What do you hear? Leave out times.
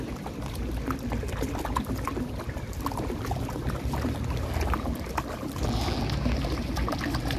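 Water flowing down a stone cascade fountain: a steady pouring and trickling, dotted with small splashes.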